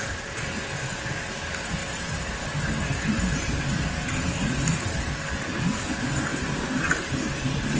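Pencil strokes on a spiral-bound paper notebook, heard as an uneven low rubbing that grows somewhat louder about two and a half seconds in.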